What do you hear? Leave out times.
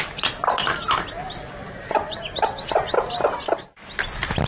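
Mother hen clucking while her chicks peck at grain on a ceramic plate, with many quick taps of beaks on the plate and chicks peeping.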